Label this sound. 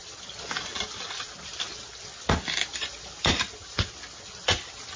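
knocks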